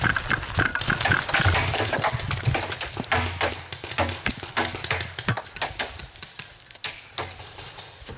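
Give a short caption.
Running footsteps crunching through dry leaf litter and sticks.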